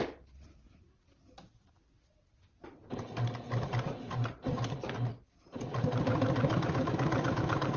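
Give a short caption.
Janome HD9 sewing machine top-stitching in stop-start runs.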